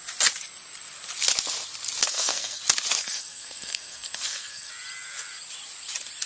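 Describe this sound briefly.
Dry palm leaf sheath being cut and split with a machete: a run of sharp cracks and snaps.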